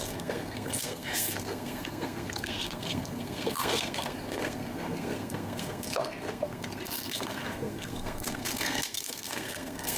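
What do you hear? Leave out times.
Cutlery clinking and scraping against bowls and plates during a meal of instant noodles, in many short irregular clicks, with some biting and chewing.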